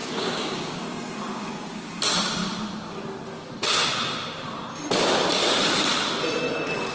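A barbell loaded with bumper plates is set down on the gym floor between deadlift reps. It hits with sharp thuds about two and three and a half seconds in. Near the end it is dropped with a louder thud and bounces once.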